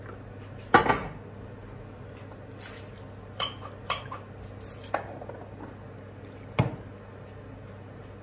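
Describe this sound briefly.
Kitchen clatter: a small metal coffee pot and drinking glasses clinking and knocking on a countertop in scattered single knocks.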